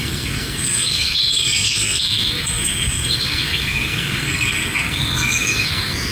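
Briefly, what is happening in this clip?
Songbirds singing and chirping quietly over a faint steady hiss of background noise.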